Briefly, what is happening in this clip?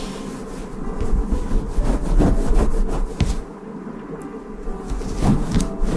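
A soft fluffy puff rubbed and brushed against the microphone, giving a scratchy rustling in two spells.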